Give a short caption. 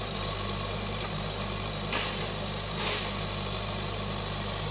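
XCMG XE55DA mini excavator's diesel engine running steadily as the machine works, with scattered sharp knocks and snaps from the machine and the brush and soil it clears.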